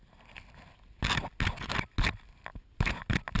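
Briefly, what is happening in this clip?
Handling noise on a small action camera held in a gloved hand.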